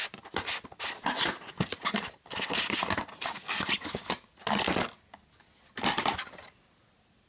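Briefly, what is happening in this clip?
Small cardboard advent calendar box being opened by hand and a product lifted out of its packing.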